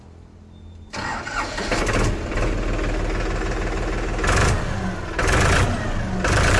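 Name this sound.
tractor engine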